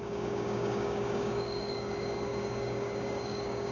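Table saw running steadily, its motor and spinning blade giving a steady hum, as wood is fed through the blade. A higher whine joins about one and a half seconds in.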